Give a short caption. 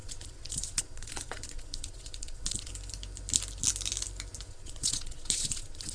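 Toxic Waste sour candy wrappers being crinkled and torn open by hand.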